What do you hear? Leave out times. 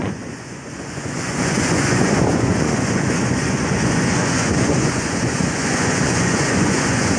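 Wind buffeting the microphone over the steady roar of a speedboat running fast under its 60 hp outboard motor, the hull rushing through the water.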